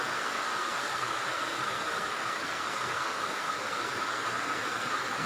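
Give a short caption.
Steady, even rushing of a flooded river torrent of muddy brown water running through vegetation, unchanging throughout.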